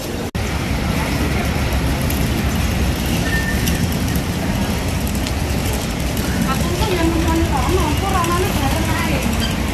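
Steady city street noise: a low traffic rumble under an even hiss, with a brief dropout under half a second in and faint voices of passers-by toward the end.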